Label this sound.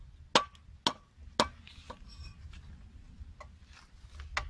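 knife on bamboo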